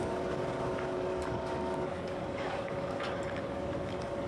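Bucket wheel excavator running as its wheel digs: a steady mechanical drone with several held whining tones, over scattered rattles and clanks. Some of the whining tones drop out about halfway through, and there is a short knock near the end.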